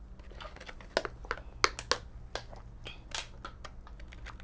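Scattered sharp clicks and crackles as a fork works toppings into crisp hard taco shells on a plastic plate, over a steady low hum.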